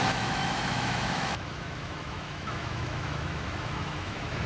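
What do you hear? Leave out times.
Diesel tractor engines running while tractors plough the field.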